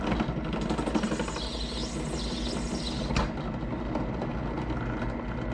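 Benchtop drill press running, its electric motor humming steadily as the bit is fed down into a PVC pipe cap. A higher hiss comes in about one and a half seconds in and ends with a sharp click about three seconds in.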